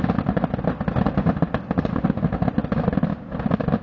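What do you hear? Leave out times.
Thousands of fireworks rockets and firecrackers going off together in one continuous dense crackle and rumble.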